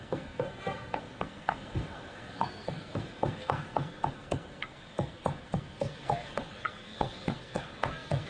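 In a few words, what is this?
cleaver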